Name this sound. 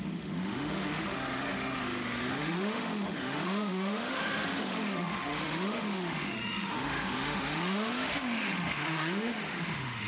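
race car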